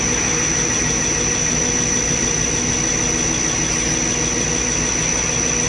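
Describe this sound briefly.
CRI100A common rail injector test bench running steadily, a constant mechanical hum with a high steady whine, while an injector sprays into the test chamber.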